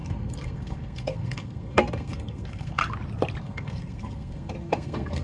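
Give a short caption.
Carrots being washed by hand in water: a few separate splashes and drips over a steady low hum.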